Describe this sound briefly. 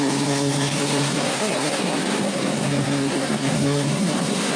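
Exmark Metro 48 walk-behind commercial mower's engine running steadily while cutting grass.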